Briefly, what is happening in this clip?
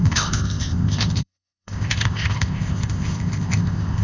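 Small metal clicks and scrapes as pieces of a broken snap ring in a 42RE transmission clutch pack are worked loose with hand tools, over a steady low hum.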